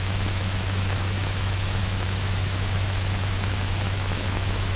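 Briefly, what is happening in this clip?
Steady hiss with a low hum underneath: the background noise of an old film soundtrack.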